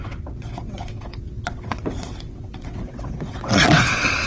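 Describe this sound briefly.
Hands working a small pin-type clip on a plastic hose connector in an engine bay: scattered clicks and knocks of plastic and metal parts.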